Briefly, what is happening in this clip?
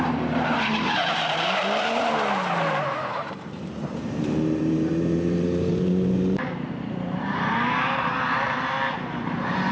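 Drift car sliding at full lock: its engine revs hard up and down through the drift.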